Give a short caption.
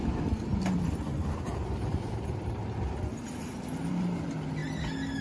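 McNeilus rear-loader garbage truck's diesel engine revving up and held at a raised speed to drive the hydraulics while the cart tipper lifts and dumps a recycling cart, with knocks and clatter from the cart and hopper.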